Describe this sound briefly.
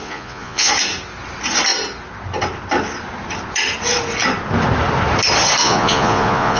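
Steel roof-rack extension tubes being worked in and out of the crossbars: metallic clicks and clacks as the spring push-button pins snap into the drilled holes, with short scrapes of tube sliding in tube.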